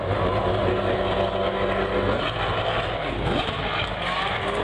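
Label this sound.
race car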